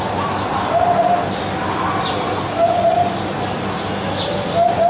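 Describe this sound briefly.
Eurasian hoopoe calling.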